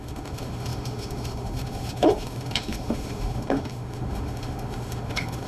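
Dumplings frying in an electric cooker's pot with a low steady sizzle, as a spoon stirs them and clinks against the pot a few times, most sharply about two and three seconds in.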